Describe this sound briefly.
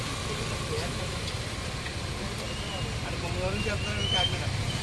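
A vehicle engine idling with a steady low rumble, with voices of people talking faintly around it.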